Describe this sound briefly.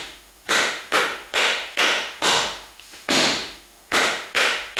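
Metal taps on tap shoes striking a wooden floor in a tap-dance routine.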